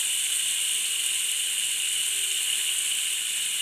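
Stir-fried vegetables sizzling steadily in hot oil in a frying pan, an even high hiss.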